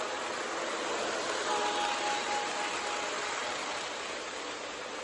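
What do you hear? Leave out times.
Lionel O-gauge model trains running on three-rail tubular track: a steady rolling noise.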